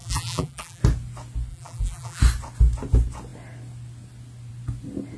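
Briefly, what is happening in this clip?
Cardstock and a clear acrylic stamp block being handled on a craft table: paper sliding and rustling, with soft taps and clicks as the stamp is set down and pressed onto the card.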